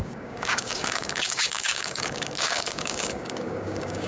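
Wrapper of a 2012 Topps baseball card pack crinkling and tearing as it is ripped open, a dense run of crackling that starts about half a second in and stops about three seconds in.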